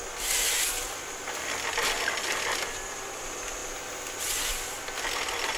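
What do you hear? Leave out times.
Forestry machine working: a steady low engine hum, broken several times by short bursts of hissing and crackling.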